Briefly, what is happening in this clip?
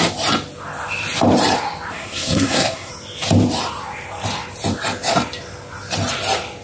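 Kitchen knife cutting tough cow skin on a wooden chopping board: a run of uneven knocks and scraping strokes.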